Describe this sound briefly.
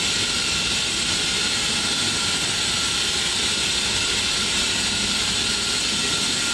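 Steady machinery noise of a glove dipping production line: a constant loud hiss with a low rumble and a faint steady whine, unchanging throughout.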